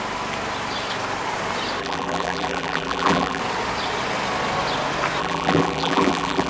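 A sharp knock about halfway through, then two quick clicks near the end as the Honda CR-V's rear door handle is pulled and its latch releases, over a faint steady hum.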